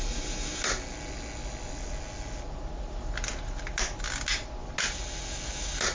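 Leica M2's cloth focal-plane shutter fired at its 1-second speed: sharp mechanical clicks, one about a second in, then a cluster near the end in which two clicks fall about a second apart as the shutter opens and closes, with a softer click between them. The slow speed runs about right, and the owner judges it fine.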